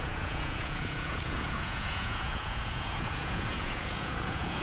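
Combustion enduro motorcycle engines running along a dirt trail, one ahead and one behind, as a steady low drone mixed with wind and trail noise.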